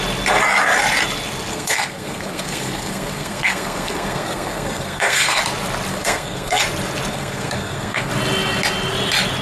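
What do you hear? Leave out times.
Prawn curry frying with a steady sizzle in a nonstick frying pan.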